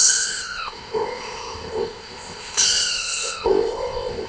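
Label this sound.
kitten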